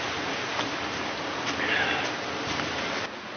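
Steady rushing hiss of running water, with a few faint rustles and clicks of footsteps on wet moss and leaf litter; the hiss drops off sharply near the end.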